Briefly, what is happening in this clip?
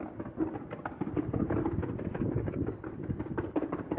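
Distant fireworks display: rapid, near-continuous crackling and popping.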